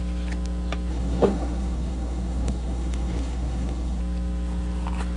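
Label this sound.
trowel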